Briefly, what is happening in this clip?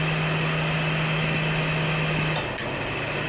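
Steady electrical hum with a faint hiss from a 1 W RGB laser galvanometer scanner setup running.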